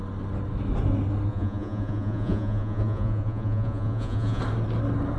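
Benelli TNT 300's parallel-twin engine running steadily while riding, its note growing a little stronger about half a second in.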